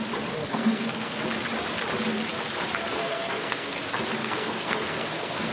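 Water of the Neptune fountain splashing steadily into its stone basin, a continuous hiss of falling water heard close up.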